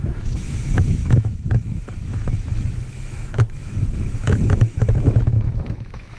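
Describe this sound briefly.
Mountain bike descending rocky singletrack at speed: tyres rolling over rock slabs and loose stones with a steady low rumble, broken by frequent sharp knocks and rattles from the bike over the rough ground. Wind buffets the microphone.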